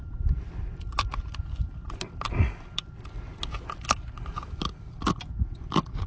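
Irregular light clicks and knocks, a few every second, over a low steady rumble.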